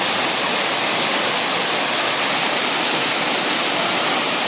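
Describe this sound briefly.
Waterfall pouring into a rock plunge pool: a loud, steady rush of water.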